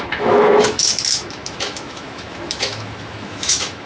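Light metallic clicks and scrapes from the Cisco 1841 router's sheet-metal cover being slid into place on the chassis, mostly in the first second or so, then a few faint taps.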